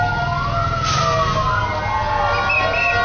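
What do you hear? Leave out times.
Sirens wailing, several slow rising and falling pitch glides overlapping.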